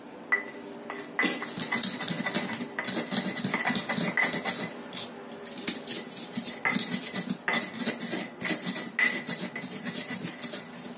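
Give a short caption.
Pestle pounding and grinding garlic cloves, peppercorns and salt in a stone mortar: many sharp, irregular knocks with a short ringing clink, mixed with scraping.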